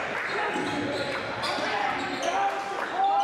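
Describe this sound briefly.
Basketball dribbled on a hardwood gym floor, a run of knocks over continuous voices of players and spectators calling out, echoing in a large gym.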